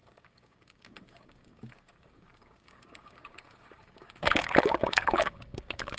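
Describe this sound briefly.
Underwater sound picked up by a diving camera: faint scattered clicks and crackles.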